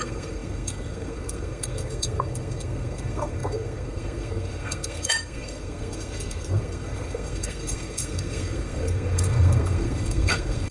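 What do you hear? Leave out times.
Hands handling samosa pastry sheets and onion stuffing, with soft rustling and scattered light clicks and clinks of a spoon against the dishes.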